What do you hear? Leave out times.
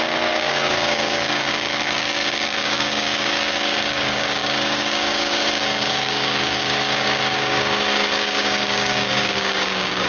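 Cadillac V8 engine of an old International pickup mud truck running steadily at low speed.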